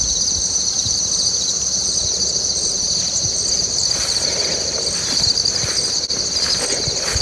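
Field insects trilling in a steady, high, two-pitched chorus, with a faint regular chirp pulsing above it. A few soft footsteps in the grass come near the end.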